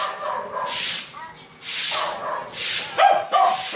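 Long-handled stick broom sweeping a concrete floor in repeated scratchy strokes, about one stroke a second. A dog barks three times near the end, louder than the sweeping.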